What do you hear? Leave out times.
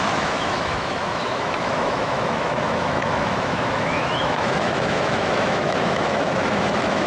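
Surf washing over a cobblestone shore, a steady rush of water.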